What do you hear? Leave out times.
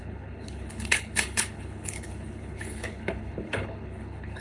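A person biting and chewing raw sugarcane and sucking the juice from its fibres, with scattered short wet crunches and clicks, over a steady low hum.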